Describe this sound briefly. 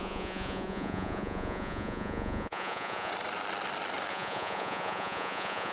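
Coastguard AgustaWestland AW189 twin-turbine helicopter flying close by, its rotors and engines making a loud, steady noise.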